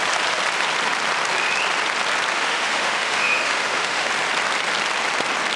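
A large audience applauding steadily, a dense unbroken clapping.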